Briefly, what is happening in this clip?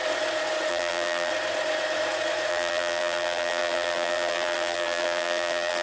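Mini lathe running while its turning tool cuts a cast iron cylinder sleeve.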